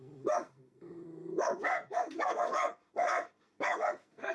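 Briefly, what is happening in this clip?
Miniature poodles barking at a passer-by walking a dog outside, alarm barking in quick runs of sharp barks, with longer, lower drawn-out sounds in some of the gaps.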